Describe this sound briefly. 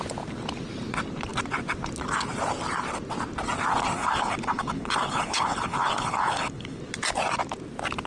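A metal spoon scrapes and stirs inside a metal camp pot over the steady low rush of a backpacking stove burner.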